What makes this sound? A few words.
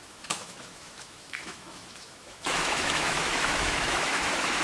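stream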